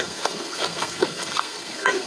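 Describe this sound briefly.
Close-miked eating by hand: wet chewing and mouth clicks mixed with fingers squishing rice and curry gravy on a plate and pulling meat off a chicken leg, a dense run of irregular sharp clicks and smacks.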